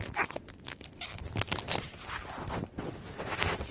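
Foil wrapper of a Pokémon trading-card booster pack crinkling and tearing as it is opened by hand, a run of irregular crackles.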